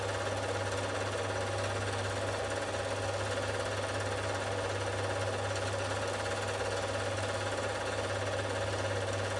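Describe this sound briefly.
Home-movie film projector running: a steady, unchanging mechanical whirr with a constant low hum.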